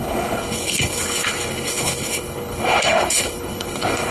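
Pages of a paper book being turned and handled: a few short paper rustles and light taps, the loudest and longest about three seconds in.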